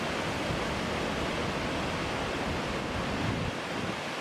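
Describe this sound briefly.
Waterfall pouring into a plunge pool, a steady loud rush of falling water spread across low and high pitches, with no let-up: the lowest of the Riva (Reinbach) Falls.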